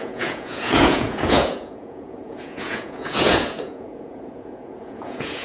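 Karate gi snapping and swishing with fast hand techniques, in several short bursts. The loudest and sharpest is about half a second in, with a low thump that fits a bare-foot step on the foam mat, and a longer swish comes near the end.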